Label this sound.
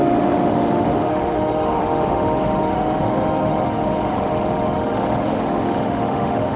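motorcycle engine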